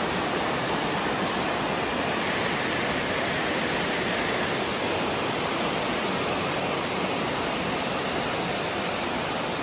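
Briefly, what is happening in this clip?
A rocky river rushing over boulders, heard as a steady, even rush of water.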